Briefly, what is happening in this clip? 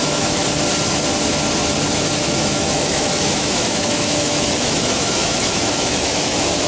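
Plastic film washing and recycling line running: a loud, steady rushing noise of machinery and water.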